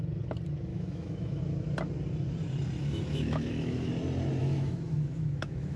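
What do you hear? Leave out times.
Hammer striking a steel chisel into a wooden knife-handle block: sharp knocks at irregular intervals, sometimes in quick pairs or threes. Under them runs a steady low engine-like rumble.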